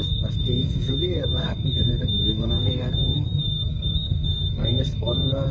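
A voice talking over a steady high-pitched whine and a low rumble.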